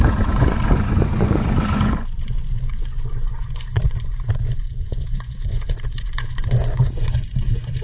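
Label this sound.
underwater water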